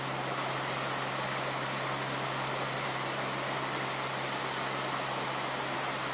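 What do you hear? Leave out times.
Steady rushing of running stream water, with a low steady hum underneath.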